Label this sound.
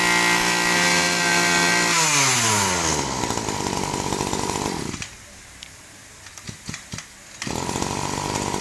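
brush cutter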